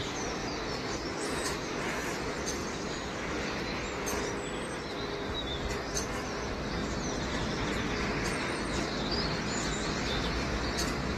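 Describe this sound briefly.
Steady outdoor background noise with a low hum, and small birds chirping briefly here and there.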